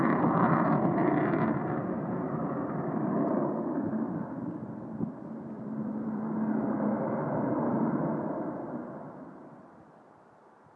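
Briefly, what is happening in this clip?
Avro Vulcan jet bomber's four Rolls-Royce Olympus turbojets flying past.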